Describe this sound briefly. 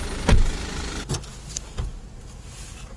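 Road and engine noise inside the cabin of a 2018 Mercedes A-class, a steady low rumble.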